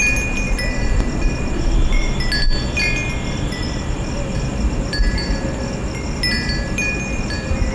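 Wind chimes ringing: clear high tones struck at irregular moments, over a low rumble, with one short low thud a little over two seconds in.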